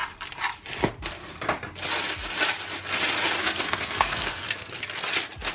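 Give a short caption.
A spoon stirring and scraping a buttery biscuit-crumb mixture in a bowl, with frequent irregular clinks and knocks of the spoon against the bowl's sides.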